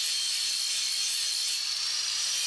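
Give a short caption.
Electric angle grinder running with a steady high whine.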